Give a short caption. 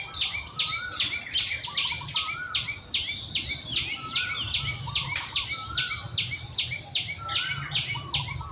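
Outdoor birds and insects chirping.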